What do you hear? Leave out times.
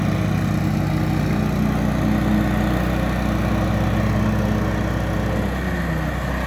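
Gasoline engine of a radio-controlled commercial walk-behind lawn mower running steadily at speed while the mower drives.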